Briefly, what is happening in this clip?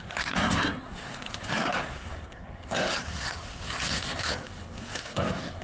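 Plastic packaging wrap rustling and crinkling in a series of short bursts as it is pulled and bunched off a sheet-metal tractor hood.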